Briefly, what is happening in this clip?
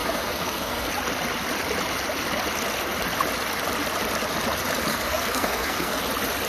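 Shallow rocky stream rushing and splashing over boulders and small riffles: a steady, even rush of running water.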